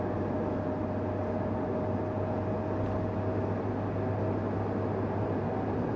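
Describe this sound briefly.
Steady road and engine noise heard from inside a car cruising on a highway, with a thin steady whine over it for most of the time.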